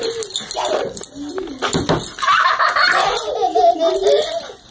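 Laughter and giggling from a woman and a toddler, with a sharp knock about two seconds in.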